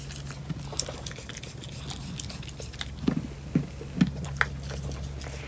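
Ewe licking and nuzzling her newborn lamb: faint mouth and crunching sounds with small clicks, and a few short, soft low sounds in the last two seconds.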